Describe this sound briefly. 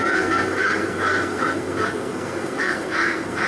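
A flock of crows mobbing a raptor, cawing alarm calls.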